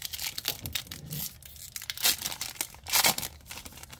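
Trading-card booster pack's foil wrapper being torn open and crinkled as the cards are pulled out, a run of sharp crackles that are loudest about two and three seconds in.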